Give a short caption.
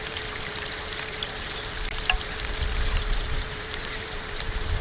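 Rain falling steadily onto a waterhole.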